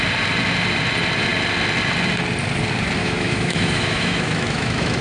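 Steady engine drone, even in level, with two faint clicks in the second half.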